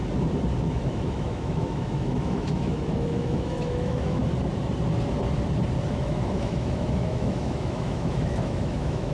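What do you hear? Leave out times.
Siemens C651 MRT train running between stations, heard from inside.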